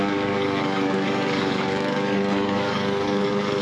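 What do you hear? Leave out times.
Gas walk-behind lawn mower engine running steadily while mowing.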